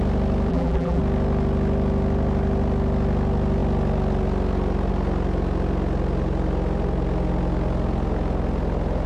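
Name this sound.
engine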